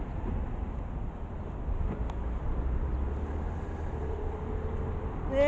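Steady low rumble of city street traffic, with wind on the microphone.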